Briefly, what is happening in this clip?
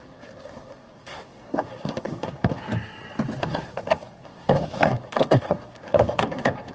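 A car's plastic HVAC blower motor housing being worked back up into place under the dashboard.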